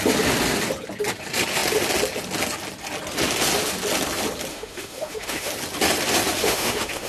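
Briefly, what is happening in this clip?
Caged lovebirds calling and chattering.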